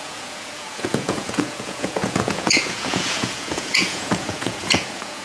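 A kestrel's feet scrabbling and pattering on a cloth bedspread as it hops about, with a knock at the start and three sharper clicks among the scuffs.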